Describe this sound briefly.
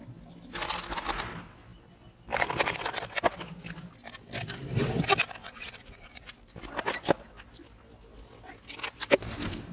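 Irregular clicks, knocks and scrapes of metal parts and hand tools being handled as a steel lawn mower deck is reassembled, with brackets and wheels fitted and bolts driven.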